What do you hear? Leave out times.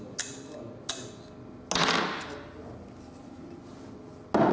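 Metal parts of a home-built pancake electric motor being handled: a run of sharp clicks and clanks, some ringing briefly.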